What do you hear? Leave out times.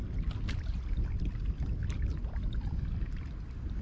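Wind rumbling on the microphone while choppy water laps and splashes against the boat's hull, with a few faint ticks.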